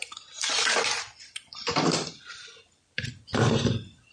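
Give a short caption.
Hands handling a plastic LED bulb and test leads: a few short scraping rustles as the bulb is fitted into its holder.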